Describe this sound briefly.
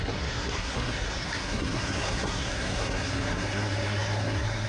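KTM 1190 Adventure's V-twin engine running at road speed, with wind rushing over the microphone.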